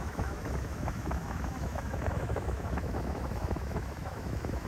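Wind buffeting the microphone: a steady, uneven low rumble with no pitch to it.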